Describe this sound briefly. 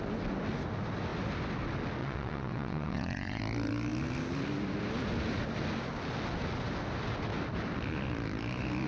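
KTM 250 EXC TPI single-cylinder two-stroke engine at race pace, its revs repeatedly climbing and dropping as the throttle is worked through the gears.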